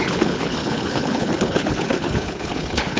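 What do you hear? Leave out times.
Hard plastic wheels of a child's ride-on toy quad rolling over paving stones, a continuous rough rattle.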